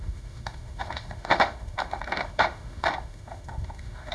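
Hollow plastic treat cylinders of a dog puzzle toy knocking and clattering as a dog noses and flips them. The clatters come as a string of short, irregular knocks, the loudest about one and a half seconds in.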